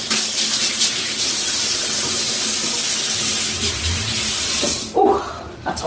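Kitchen tap running into the sink while hands are washed under it, a steady rush of water that is turned off about four and a half seconds in.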